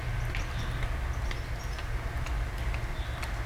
all the mornings of the ... - jul 30 2013 tuesday 07:32